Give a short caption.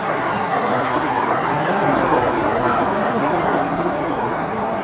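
Road traffic noise.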